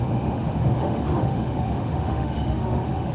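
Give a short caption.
Siemens C651 MRT train running at speed, heard from inside the carriage by the doors: a steady rumble of wheels and running gear.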